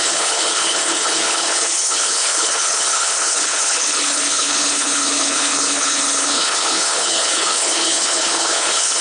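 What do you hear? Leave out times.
Bench belt sander running while the edge of a steel part is ground against the belt: a steady motor hum under a dense high hiss. The hum dips lower in pitch a few times in the later part.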